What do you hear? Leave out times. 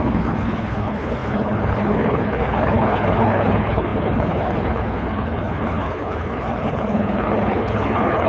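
Bell Boeing V-22 Osprey tiltrotor flying in helicopter mode, coming in to land.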